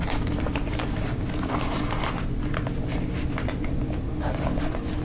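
Light rustling and crinkling of a cash budget binder's vinyl zipper pouches and paper bills as they are handled and a page is turned, with scattered small clicks.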